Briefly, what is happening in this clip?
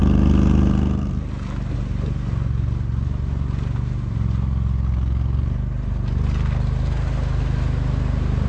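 Argo amphibious ATV engine running steadily under load as it drives through mud and water, on a track held together with a rope repair.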